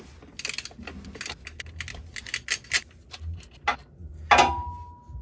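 Metal tools and parts clinking and rattling as the staked nut is worked off the transfer case output flange, in short irregular clicks. About four and a half seconds in comes a sharp metallic clink that keeps ringing afterwards.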